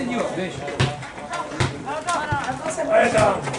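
Live sound of an amateur football match: players shouting calls to one another on the pitch, with a few sharp thuds of the ball being kicked.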